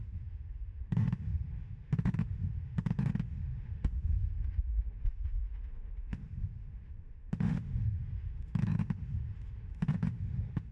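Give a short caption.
Daytime aerial fireworks display going off in a steady barrage.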